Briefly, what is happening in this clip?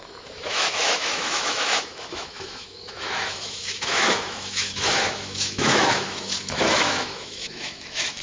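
Dry rice grains pouring and sliding off a woven bamboo tray into a bamboo basket, a hissing rustle that comes in several bursts.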